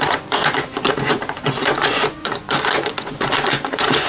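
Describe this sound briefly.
Wooden sliding pieces of a Jean-Claude Constantin Steuerrad puzzle box clicking and knocking as they are pushed around by hand.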